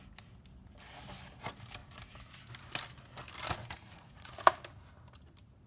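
Hardcover picture book being handled and its pages turned: paper rustling and crinkling with scattered light clicks, the sharpest about four seconds in.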